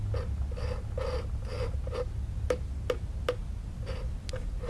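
Fuel-level sender's float arm being worked back and forth on its plastic pivot: short clicks and scrapes about two a second, with a few sharper snaps near the middle. The pivot is still too tight, the owner reckons, for the float to drop back freely.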